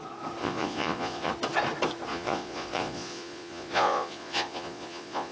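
Ratchet socket wrench clicking in short, irregular strokes as it tightens the nut holding a new dryer drum roller on its shaft. A faint steady hum comes in about halfway through.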